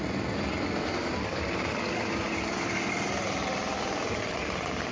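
Small engine of a giant-wheeled motorised vehicle running steadily.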